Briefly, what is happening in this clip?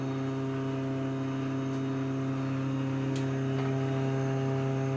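Combination table saw and jointer running with a steady electric-motor hum.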